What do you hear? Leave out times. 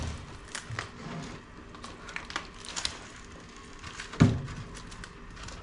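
Aluminium foil lining a roasting tray crinkling and crackling as a whole roast suckling pig is handled and lifted off it, with many small crackles throughout.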